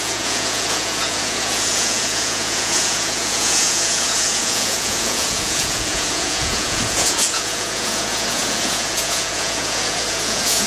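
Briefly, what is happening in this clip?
Steel wire mesh welding machine running: a steady low hum under a high hiss.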